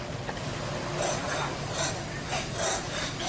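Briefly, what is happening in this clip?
Leaves and branches rustling and scraping in irregular bursts as a monkey climbs through the tree.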